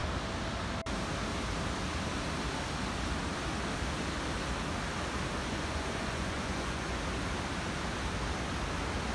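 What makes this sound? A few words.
waterfall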